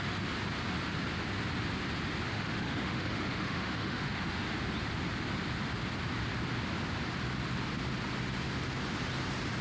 Tandel, Luxemburg - Longsdorf, wheat field in the wind
An einem Weizenfeld an einem windigen Sommertag. Der Klang des Windes in den bewegten Weizenähren.
At a wheat field on a windy summer day. The sound of the wind moving wheat ears.
Tandel, Luxembourg, 7 August 2012